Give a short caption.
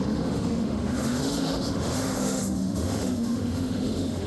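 Several BriSCA F1 stock car V8 engines running together, loud and steady, their pitch rising and falling as the drivers rev and lift around the oval.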